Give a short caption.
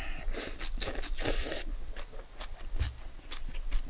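Close-miked slurping and chewing of cold noodles in broth, with many small wet mouth clicks.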